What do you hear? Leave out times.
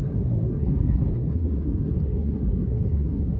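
Inside the cabin of an Airbus A320 taking off.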